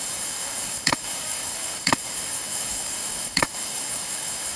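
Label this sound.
computer mouse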